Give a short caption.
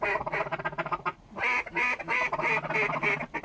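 Hand-held mallard duck call blown by a hunter to turn a drake mallard: two loud runs of quacks.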